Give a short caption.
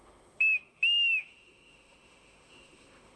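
Handler's dog-training whistle blown to command a gun dog quartering a field.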